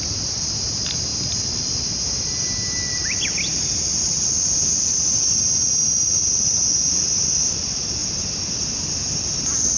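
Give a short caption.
A steady, high-pitched outdoor insect chorus whose pitch and texture change abruptly a few times.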